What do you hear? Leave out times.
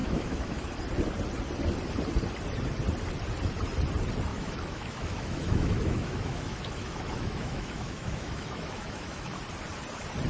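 Thunderstorm: steady rain with low rolls of thunder swelling up at intervals.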